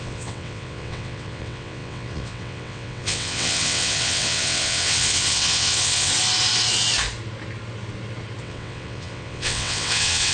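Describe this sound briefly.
Power drill boring small holes into the black plastic under-panel beneath the rear bumper.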